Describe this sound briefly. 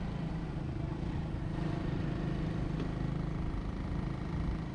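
Motorcycle engine running steadily as the bike rides along, heard close up from the pillion seat.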